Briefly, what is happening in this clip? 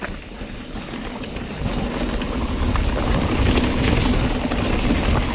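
Mountain bike rolling over a dirt trail, heard through an action camera's microphone: wind buffeting the mic over tyre and drivetrain noise, with scattered knocks and rattles.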